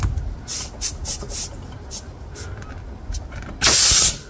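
Air hissing out of a car tire through a puncture as a nail is pulled from the tread with pincers: a few short spurts, then a loud hiss of about half a second near the end.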